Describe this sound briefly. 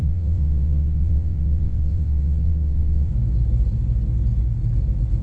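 A 1970 Chevrolet Chevelle's engine and exhaust running steadily, the sound lying low and even with no revving or gear changes.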